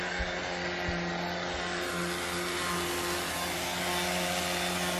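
Electric sander running at a steady speed with a constant mid-pitched hum, used to sand down the deck where the old SeaDek came off. A few soft thumps come in the first two seconds.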